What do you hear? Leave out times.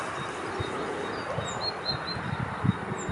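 Small birds chirping in short, high, scattered calls over a steady background hiss.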